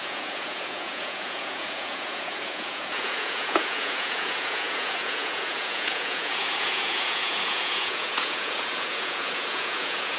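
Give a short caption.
Shallow rocky stream flowing, a steady rush of running water.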